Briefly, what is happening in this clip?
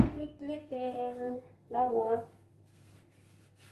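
Hands kneading soft doughnut dough on a floured countertop.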